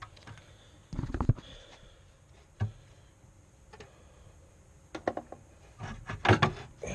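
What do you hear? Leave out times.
2004 Saturn Ion alternator being worked by hand out of the engine bay, knocking and scraping against the surrounding engine parts and brackets: irregular clunks and rattles.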